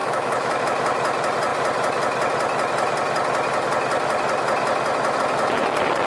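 Old multi-cylinder marine diesel engine running in the ferry's engine room, a steady rapid mechanical clatter. It grows louder about five seconds in.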